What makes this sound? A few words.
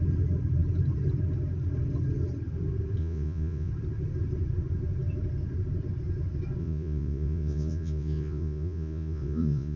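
bus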